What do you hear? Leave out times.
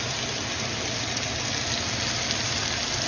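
Steak sizzling in a skillet of melted butter with rosemary and garlic, a steady frying hiss.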